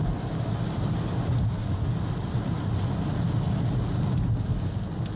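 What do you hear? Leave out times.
Heavy rain falling on a moving car's windshield and body, heard from inside the car over steady tyre and road rumble on the wet highway.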